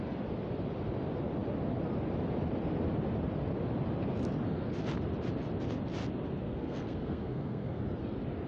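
Steady wind noise on the microphone over the wash of surf breaking on a sandy beach, with a handful of brief clicks about midway.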